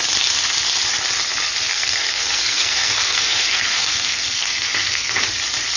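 Chopped onion, green chillies and curry leaves hitting hot oil in a kadai: a sudden sizzle as they go in, then a steady frying hiss.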